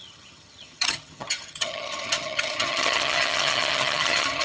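Juki sewing machine stitching a seam in layered fabric: a couple of clicks about half a second in, then the machine runs steadily from about one and a half seconds in, with a fast, even ticking.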